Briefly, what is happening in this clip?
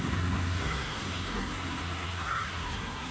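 Steady low rumble and hiss of background noise, with a few short bird calls.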